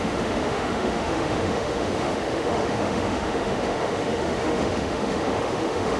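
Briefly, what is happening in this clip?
Freight train of an EF210 electric locomotive hauling new Sagami Railway 21000-series EMU cars running past, a steady loud rolling noise of wheels on rail.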